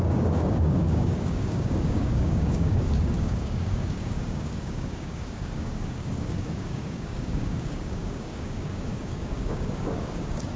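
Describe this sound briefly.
Steady rain falling.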